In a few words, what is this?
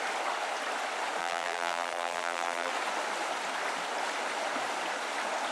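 waterfall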